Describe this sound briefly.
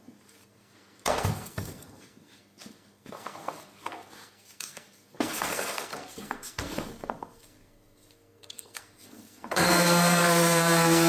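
Knocks and clatter of an electric random orbit sander being taken down and handled.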